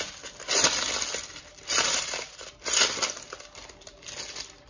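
Small clear plastic jewelry bag crinkling and rustling in short bursts as a necklace on its card is drawn out of it.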